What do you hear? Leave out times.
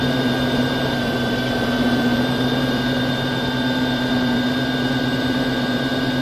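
Electric motor and propeller of an FPV model aircraft, heard through its onboard camera: a steady multi-pitched whine and hum over rushing air noise, its pitch shifting only slightly as the throttle changes.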